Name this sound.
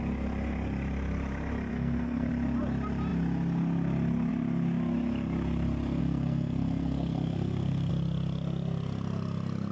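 engine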